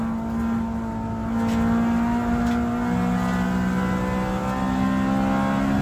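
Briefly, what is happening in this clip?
Honda Civic EK4 race car's B16A four-cylinder VTEC engine at speed on a race track, heard from inside the stripped cabin. The engine revs hard, its pitch climbing and dropping back several times as it goes through the gears.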